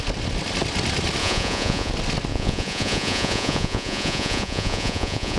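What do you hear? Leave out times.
Rover P6 3500's freshly started V8 idling.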